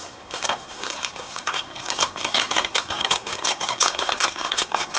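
3D-printed PLA plastic scissors snipping through a sheet of printer paper: an irregular run of small plastic clicks with paper crinkling, starting about half a second in.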